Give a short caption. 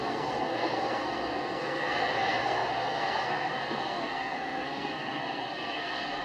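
Metra EMD F40PH diesel locomotive pushing a commuter train away from the platform, its engine drone and the rumble of the cars fading steadily as it recedes.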